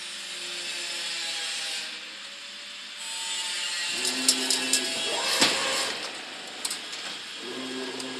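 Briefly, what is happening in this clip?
A fully automatic double-wire chain link fence machine running, with a steady motor hum under mechanical clicking and clatter.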